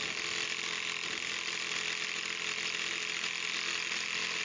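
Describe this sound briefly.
Homemade syringe air compressor running: a small electric motor turning a crank that drives the syringe piston, giving a steady, continuous mechanical whir.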